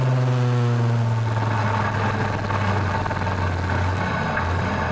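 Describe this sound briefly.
Kawasaki ZRX1200R motorcycle's inline-four engine running under way, heard from the rider's seat. The engine note holds steady, rises a little.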